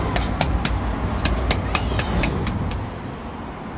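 A quick run of sharp taps or clicks, about three or four a second, over a low rumble. The taps stop about two and a half seconds in, leaving only the quieter rumble.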